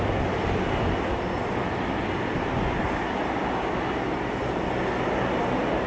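Steady rushing engine noise from aircraft taxiing: an Airbus A330-200's Rolls-Royce Trent 700 turbofans and a twin turboprop close by, with a low steady hum underneath.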